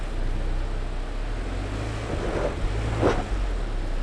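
Subaru Crosstrek Sport's 2.5-litre flat-four engine running at low revs as the car crawls over rough dirt, heard faintly and steadily from outside the car, with two short faint swells in the second half.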